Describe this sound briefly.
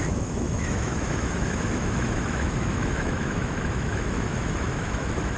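Steady wind rush over the microphone mixed with motorcycle engine and tyre noise, at a constant cruising speed on the open road.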